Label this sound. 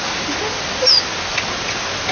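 small animal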